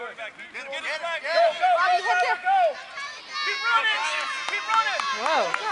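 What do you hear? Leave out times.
Children and adults calling out on an open field during a flag football play.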